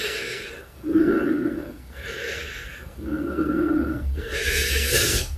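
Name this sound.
breathing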